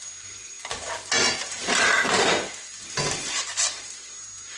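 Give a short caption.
A spatula scraping and sliding under an egg-coated toast in a nonstick frying pan, several short strokes with small knocks.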